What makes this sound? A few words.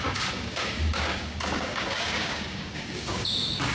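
basketball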